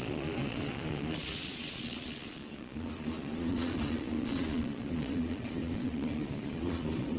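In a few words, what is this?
train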